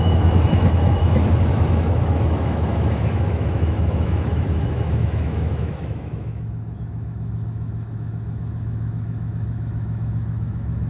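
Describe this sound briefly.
Diesel freight train running sound with the steady low rumble of the engines, as a Union Pacific N-scale locomotive lash-up and stack train pass.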